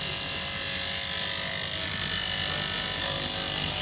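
Electric straight-knife fabric cutting machine running steadily, its upright reciprocating blade cutting down through a thick stack of fabric layers.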